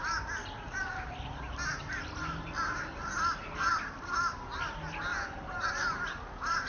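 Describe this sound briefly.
A flock of gulls calling without a break: dense overlapping squawks.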